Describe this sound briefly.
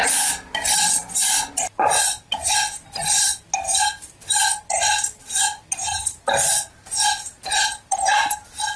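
Slotted spatula stirring dry rolled oats as they toast in a nonstick pan.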